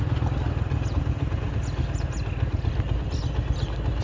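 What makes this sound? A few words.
slingshot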